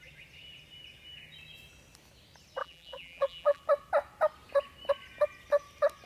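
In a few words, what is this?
turkey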